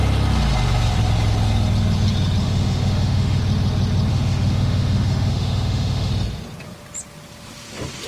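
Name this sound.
car engine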